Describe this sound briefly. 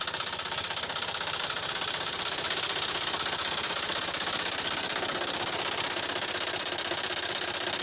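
John Deere 5050D tractor's three-cylinder diesel engine running steadily.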